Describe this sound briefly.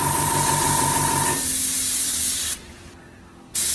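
Gravity-feed airbrush hissing as it sprays, stopping and starting as the trigger is released and pressed again.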